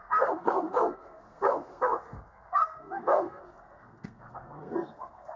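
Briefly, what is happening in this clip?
Rottweiler barking at a helper during protection training, in quick clusters of two to four loud barks with short pauses between them.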